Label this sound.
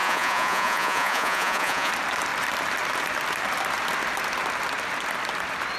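crowd applause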